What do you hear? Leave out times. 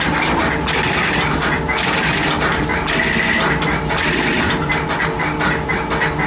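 Telephone ringing in several bursts with rapid mechanical rattling and clicking, as a call dialled from a GTE Automatic Electric 120B payphone is answered and hung up and the payphone's coin relay drops the coin toward the cash compartment.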